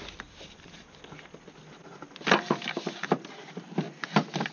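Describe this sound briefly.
A run of irregular clicks and knocks, as tools and parts are handled during engine work.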